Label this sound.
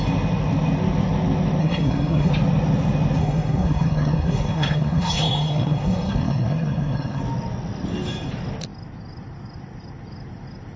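diesel locomotive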